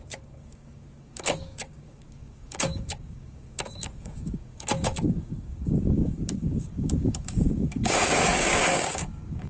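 Craftsman V20 cordless powered ratchet on a lug nut tightened well past its 35 ft-lb rating: a few sharp clicks and knocks, then the motor straining under load for about two seconds. Near the end comes a loud, even rushing noise lasting about a second.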